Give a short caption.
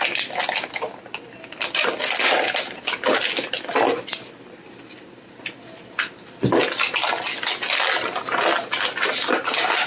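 Plastic packing bags crinkling and rustling in irregular bursts as wrapped parts are pulled out of a gun box.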